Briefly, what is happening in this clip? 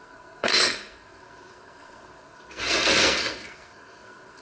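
Dishes and cutlery washed by hand in a stainless-steel sink: scattered clinks and clatters, several of them sharp.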